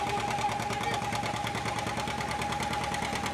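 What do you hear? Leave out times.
John Deere two-cylinder tractor engine popping hard under full load while pulling a weight-transfer sled.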